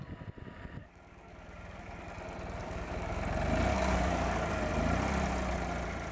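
Ural sidecar motorcycle's boxer-twin engine running, coming in after about a second and growing louder, with two brief rises in pitch as it is blipped, then easing off.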